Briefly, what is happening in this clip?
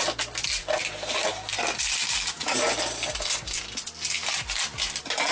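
Plastic blind bag crinkling and crackling as it is handled and torn open, a rapid, irregular run of crackles.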